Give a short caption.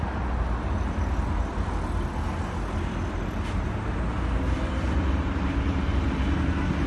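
Steady road traffic noise: car engines running past, with a deep low rumble underneath.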